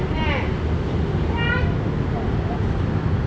臺南公園, 台南市東區 - in the Park
in the Park, Traffic sound, birds, The old man
Zoom H2n MS+XY
Tainan City, Taiwan, 18 February 2017, 16:15